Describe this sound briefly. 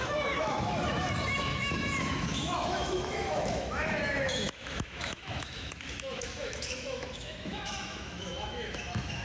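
Basketball dribbling and bouncing on a hardwood gym floor amid indistinct, echoing voices of players and spectators in a large hall.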